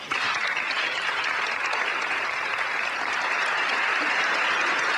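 Concert audience applauding: dense clapping breaks out just after the start and carries on steadily.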